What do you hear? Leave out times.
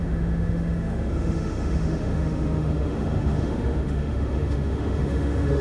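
Helicopter cabin noise in flight: rotor and turbine running steadily with a loud low hum.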